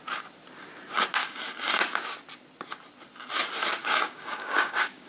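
Scissor blade scraping and prying at the seam of a polystyrene foam case: irregular scratching and squeaking of foam with several sharp clicks, the loudest a little after one second and about two seconds in.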